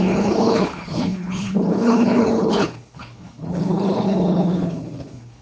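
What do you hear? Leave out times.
Maltese dog growling in three long, drawn-out growls with short breaks between them, over food while waiting to be hand-fed boiled chicken.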